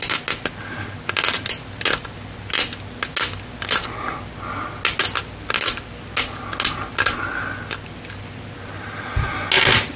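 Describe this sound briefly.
Flush sprue cutters snipping small plastic model parts.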